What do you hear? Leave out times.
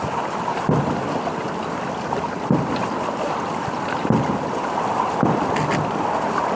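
Aerial fireworks heard from a distance.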